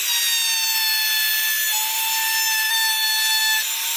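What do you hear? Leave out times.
Compact trim router running with a high steady whine as it cuts along the edges of wooden boards.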